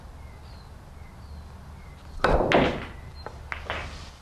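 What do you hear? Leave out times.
A billiards shot: after a long quiet aim.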